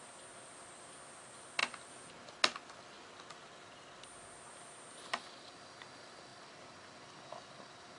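Sharp clicks of a laptop's controls being operated, three louder ones about one and a half, two and a half and five and a half seconds in, the middle one loudest, with fainter ticks later, over a steady faint hiss.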